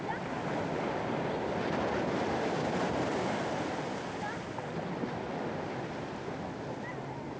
Frankrijk - sea
recorded summer 2009